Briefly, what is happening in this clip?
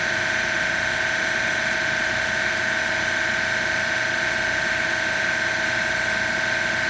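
Milltronics RW15 CNC vertical machining center running with a steady high whine made of several tones.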